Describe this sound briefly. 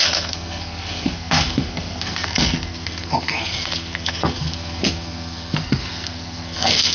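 Scattered metallic clicks and knocks from a full-metal Cyma AK-47S airsoft replica being handled: its underfolding stock is swung and the gun is laid on a table. A steady low hum runs underneath.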